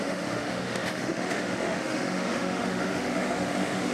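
Several ATV (quad) engines running hard under load as the quads churn through a water-filled mud pit: a steady, unbroken engine drone.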